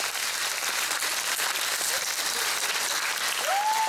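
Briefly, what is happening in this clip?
Theatre audience and cast applauding.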